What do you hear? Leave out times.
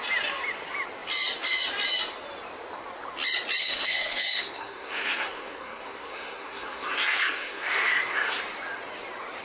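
Wild birds chirping and calling: short whistled notes that slide up and down.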